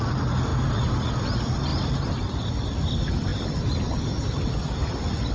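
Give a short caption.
Crickets and other insects chirping: a regular pulsing chirp and a steady high-pitched trill over a low background rumble.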